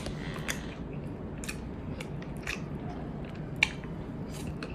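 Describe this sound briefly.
Close-miked eating sounds: chewing, lip-smacking and slurping of instant noodles, rice and Spam, with many short wet clicks scattered throughout.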